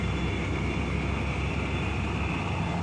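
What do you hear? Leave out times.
Steady drone of heavy machinery on an offshore platform, with a constant low hum.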